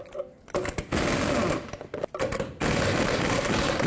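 Half-inch impact gun hammering lug nuts loose on a truck wheel, in two bursts: a short one about a second in and a longer one starting about three seconds in.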